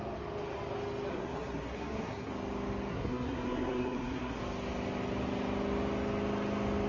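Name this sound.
pickup truck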